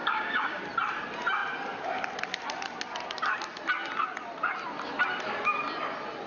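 A dog yipping and whining in short, repeated calls, with a quick run of sharp clicks about two seconds in.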